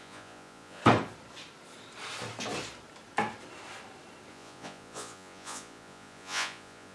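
Wooden frame of a Paul McCobb 432 dining chair knocking against a workbench as it is set down upside down and handled: one firmer knock about half a second in, then a string of lighter knocks and taps with some soft rubbing.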